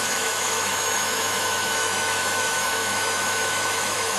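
Electric stand mixer running steadily, its whisk beating meringue in a steel bowl: an even motor whir with a few fixed tones.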